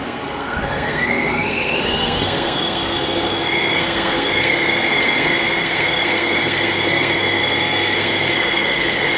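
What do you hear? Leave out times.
Mazak CNC lathe spindle spinning up to about 2000 rpm.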